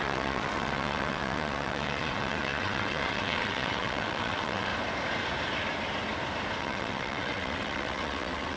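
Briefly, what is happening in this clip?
Freight train rolling on the rails, a steady rumble of wheels and cars that slowly fades.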